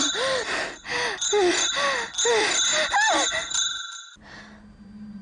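A young woman's voice panting heavily: short voiced gasps, about two a second, over steady high chirring. Past the middle the gasps give way to fainter breaths, and a low steady hum comes in.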